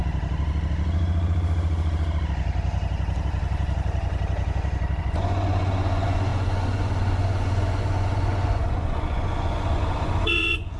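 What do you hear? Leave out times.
Royal Enfield Continental GT650's 648 cc parallel-twin engine running as the bike rides off slowly.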